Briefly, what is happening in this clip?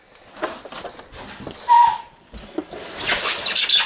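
Large cardboard box being tipped over and worked off a heavy planer-thicknesser.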